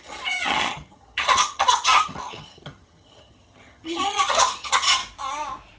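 A baby laughing in three high-pitched bursts, with a quieter pause in the middle.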